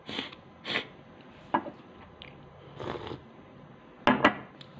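Eating noises from a man eating Wai Wai instant noodles close to the microphone: a few short airy slurps and sharp mouth clicks, spaced apart, with a pair of crisp clicks about four seconds in.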